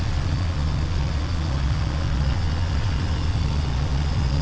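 Sailboat's inboard auxiliary engine running at a steady cruising speed while motoring in a calm, giving an even low drone.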